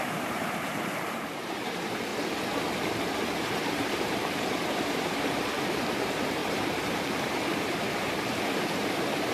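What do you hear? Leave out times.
A small rocky brook rushing over stones and a little cascade, a steady wash of water noise.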